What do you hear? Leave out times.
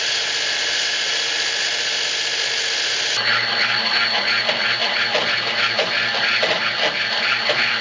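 Power tools working metal in a run of cut-together clips: an angle grinder and a drill or die grinder with a bit, each with a steady motor whine, grinding against the metal spear tip.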